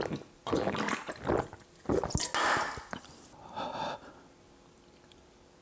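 Gulping swallows from a canned drink taken with the head tipped back, a run of short wet sounds with liquid moving in the can, and one sharp click about two and a half seconds in. A single breathy sound follows about four seconds in.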